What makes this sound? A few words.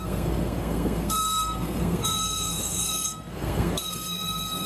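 passenger train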